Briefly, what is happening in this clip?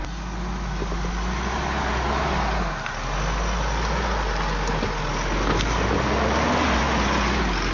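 Mitsubishi Pajero Sport's diesel engine driving off-road under load, its revs rising and falling again and again as the throttle is worked over a steady low rumble. An occasional sharp knock comes through.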